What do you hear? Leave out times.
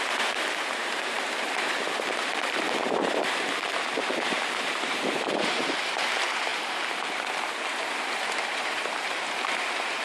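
Steady rain falling, with frequent sharp ticks of drops landing close by.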